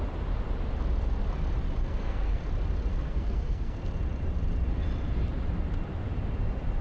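Wind buffeting the microphone of a bicycle-mounted action camera while riding, a steady fluttering low rumble with a fainter hiss above it.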